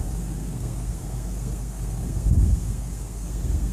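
Steady low background hum with two dull low thumps, one right at the start and one about two and a half seconds in.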